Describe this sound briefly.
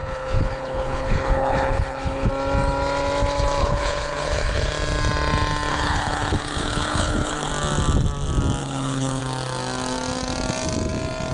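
The DLE 40 two-stroke petrol engine of a large RC scale Zlín Z-50 LX aerobatic model running in flight, a buzzing propeller note.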